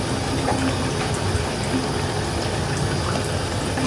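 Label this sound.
running water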